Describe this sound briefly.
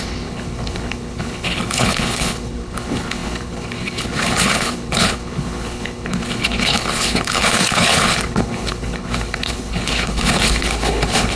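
A plastic zip-top bag crinkling while handfuls of damp peat moss are scooped into it, in intermittent rustles.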